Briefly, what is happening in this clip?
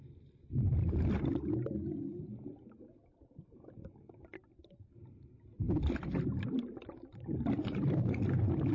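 Water bubbling and churning over a camera held underwater, heard muffled.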